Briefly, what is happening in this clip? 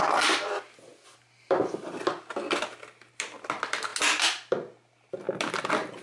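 Clear plastic packaging bags crinkling and rustling in someone's hands as they are unwrapped, in four bursts of crackling separated by short pauses.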